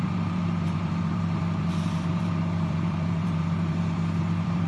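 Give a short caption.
Diesel engine of a Tata Hitachi EX 350 long-reach excavator running steadily under working load, with a steady low drone.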